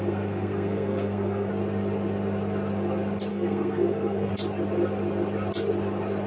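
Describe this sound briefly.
Hoover front-loading washing machine turning its drum slowly with a wet load: a steady motor hum.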